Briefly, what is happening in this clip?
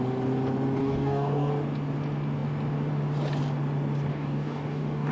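Car engine drone and road noise heard from inside the cabin while driving at about 40 mph.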